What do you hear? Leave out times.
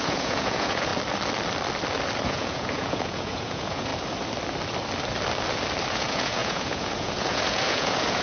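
Steady rain falling.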